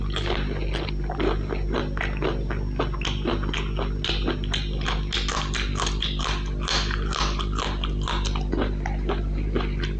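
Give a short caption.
Close-up chewing and crunching of crisp fried pakora and raw green chillies: many sharp crunchy bites in clusters.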